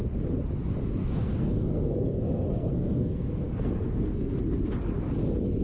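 Wind buffeting the microphone of a camera on a bicycle riding at speed: a loud, steady rumble.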